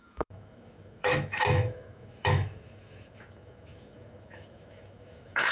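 A spoon knocking and scraping on a nonstick tawa as a lump of butter is spread over the pan: a single click, then a few short knocks and scrapes, and a longer rough scrape near the end.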